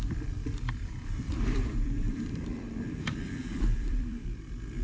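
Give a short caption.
Bicycle tyres rumbling over wooden ramps and berms, picked up through a camera mounted on the bike, with a few sharp clicks and rattles from the bike.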